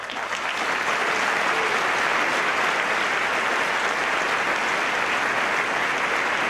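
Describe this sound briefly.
Audience applauding.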